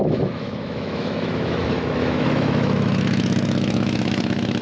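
Vintage motorcycle engines approaching and passing on the road, getting louder to a peak about three to four seconds in, with a pulsing beat in the exhaust, then starting to fade.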